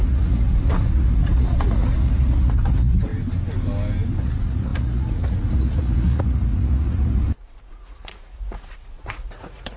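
Wind buffeting the microphone, a loud steady low rumble that cuts off abruptly about seven seconds in, leaving only faint scattered clicks and taps.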